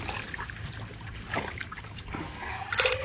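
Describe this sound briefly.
Water lapping and small sloshes at the boat's side as a released bass swims off.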